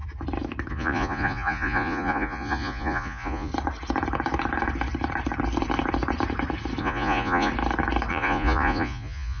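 Blowing through a straw into a bowl of dish soap, water and paint: continuous bubbling and crackling as the foam builds up, stopping about a second before the end.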